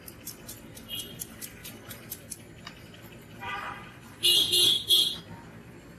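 Knife slicing through an onion held in the hand, a run of quick, sharp cuts about four a second. About halfway through, three short, loud, high-pitched sounds from the street ring out over the cutting.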